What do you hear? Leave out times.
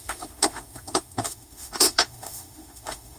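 Storage tub lid being pressed down and snapped shut on an overfull tub.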